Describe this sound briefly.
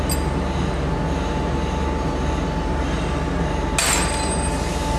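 Steady machinery hum with a faint high tone, broken by several sharp knocks.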